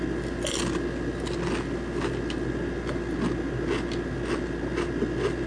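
Chips being bitten and chewed by mouth: one sharp crunch about half a second in, then fainter crunching as they are chewed.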